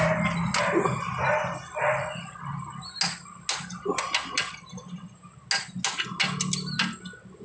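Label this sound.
socket wrench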